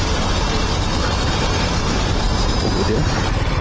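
Motorcycle engine running steadily while riding, with wind rushing over a helmet-mounted camera.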